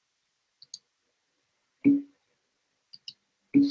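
Two sharp clicks, each with a short low ring, the first about two seconds in and the second near the end, with a few fainter high ticks between them.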